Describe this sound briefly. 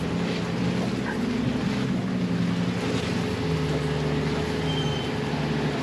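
Off-road buggy's engine running as it drives a muddy dirt track.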